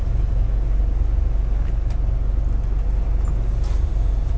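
Motor cruiser's inboard engine running at low speed, a steady low rumble, with a couple of light clicks about two and four seconds in.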